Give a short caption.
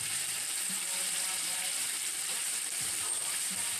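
Chicken thighs sizzling steadily as they brown in oil in a stainless steel skillet.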